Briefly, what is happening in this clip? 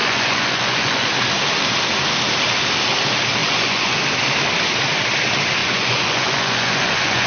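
Small waterfall spilling over layered rock ledges and splashing into a shallow pool: a steady rush of falling water.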